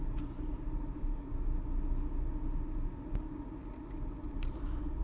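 Steady low mechanical hum with a faint constant tone, and a few faint clicks scattered through it.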